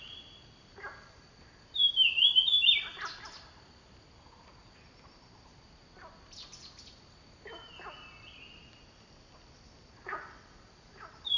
Bird sounds, Frogs chirping, Firefly habitat area
Zoom H2n MS+XY
20 April 2016, 06:23